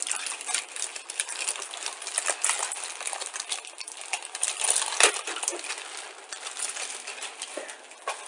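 Clear plastic kit bag crinkling and rustling as it is handled with a plastic model sprue inside, a run of irregular crackles that thins out and stops near the end.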